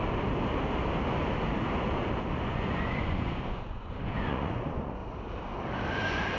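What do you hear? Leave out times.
Heavy wind buffeting on an action camera's microphone held on a selfie stick during a tandem paraglider flight, a loud, unbroken rush that swells and eases as the wing banks through steep turns.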